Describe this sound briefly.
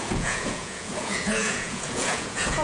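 Indistinct voices of several people talking and calling out in a mat room, with a few dull thumps.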